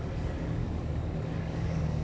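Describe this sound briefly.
A 50 hp Yamaha outboard motor running steadily at low speed, over a wash of water and wind noise.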